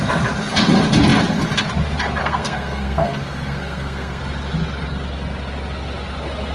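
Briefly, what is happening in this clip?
Kobelco excavator loading soil into a dump truck: heavy diesel engines running steadily.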